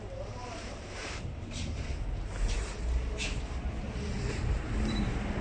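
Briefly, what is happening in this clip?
Footsteps and rustling from someone moving through a fire-damaged room with a phone in hand, with scattered sharp clicks.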